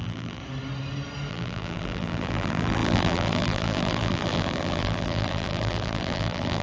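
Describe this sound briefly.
Thameslink Class 700 electric multiple unit pulling out of the platform: its traction motor tones rise in pitch as it accelerates.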